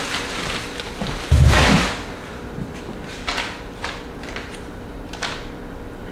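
Groceries being unpacked onto a kitchen countertop: a loud heavy thump about one and a half seconds in as something is set or dropped down, then a few light knocks as smaller items are put on the counter.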